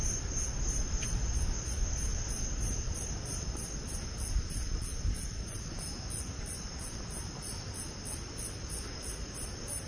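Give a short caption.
A chorus of night-singing insects: steady, evenly pulsed high-pitched chirping over a fainter continuous trill.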